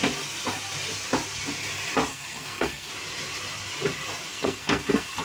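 Grated raw papaya frying in ghee and cream in a nonstick kadhai, sizzling steadily while a wooden spatula scrapes and knocks against the pan again and again, with the loudest knock about four and a half seconds in.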